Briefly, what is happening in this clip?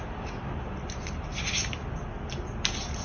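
Square of origami paper rustling and crinkling as it is folded in half and the crease pressed flat by hand, with a few short crisp crackles over a low steady background hum.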